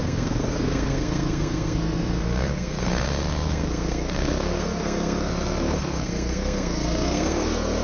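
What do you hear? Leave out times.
Trial motorcycle engine running at low revs on a trail climb, its pitch rising and falling with the throttle, over a steady hiss.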